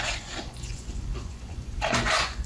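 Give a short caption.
Close-up chewing of crispy batter-fried seafood, with short crackly crunches coming in irregular spells.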